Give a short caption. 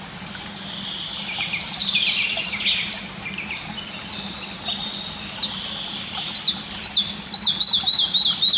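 Red-breasted flycatcher singing.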